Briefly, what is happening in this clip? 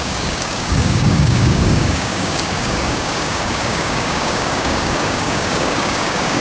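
Steady rain with rolling thunder.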